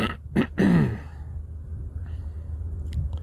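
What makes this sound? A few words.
throat clearing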